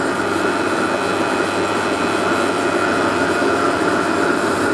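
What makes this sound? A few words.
blowtorch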